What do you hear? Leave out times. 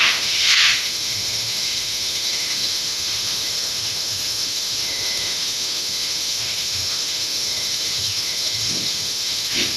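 Chickpea-flour garlic fritters frying in shallow oil in a cavity pan.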